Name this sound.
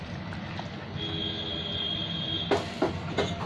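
frying food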